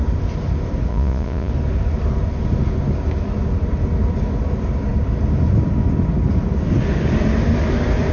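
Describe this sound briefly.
Steady low rumble and hum of a large ro-ro ferry's engines running at the quay.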